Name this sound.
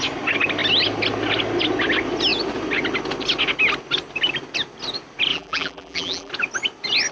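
bulbul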